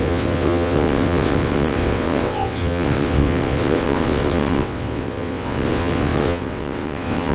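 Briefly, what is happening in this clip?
Steady running water with a few brief knocks.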